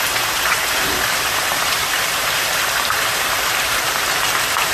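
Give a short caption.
Diced boiled pork frying in hot oil in a pan: a steady sizzle with light crackles as its water cooks off.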